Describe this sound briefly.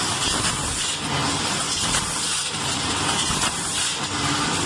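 Rotary premade-pouch filling and sealing machine running: a steady hiss with faint, regularly repeating clacks from its working stations.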